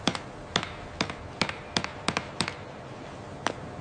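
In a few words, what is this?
hammer and chisel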